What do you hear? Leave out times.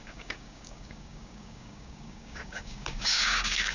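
Paper pages of a CD box-set booklet being turned by hand: a few short rustling swishes.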